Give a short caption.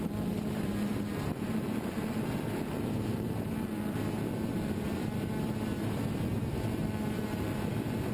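DJI Phantom 2 quadcopter's electric motors and propellers, heard from the camera on the drone itself: a loud, steady buzzing drone with several whining tones that waver a little in pitch as the throttle changes.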